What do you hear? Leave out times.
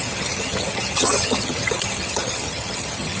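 Metal slotted spatula stirring through lemon-juice tempering in a steel kadai.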